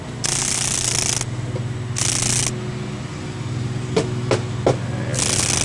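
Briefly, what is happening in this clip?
Swamp darner dragonfly held in the fingers, buzzing its wings in three short high bursts.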